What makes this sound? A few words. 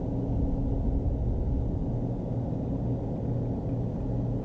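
machine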